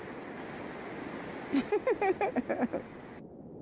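Steady rushing noise of a river. About two seconds in comes a quick run of about eight loud, pitched, voice-like sounds. Near the end the rush changes abruptly to a duller, lower one.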